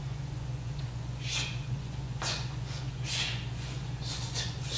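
Short hissing swishes, about five in a few seconds, from two dancers moving on a bare stage, over a steady low hum.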